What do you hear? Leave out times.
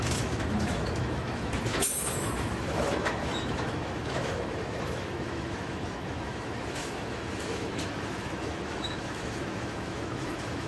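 Freight train's tank cars rolling past close by: a steady rumble of steel wheels on the rails.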